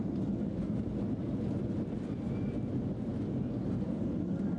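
Steady, loud cabin rumble of a Boeing 737-800 on landing, heard from a window seat: its CFM56-7 engines and the airframe and wheels on the runway making a dense low roar.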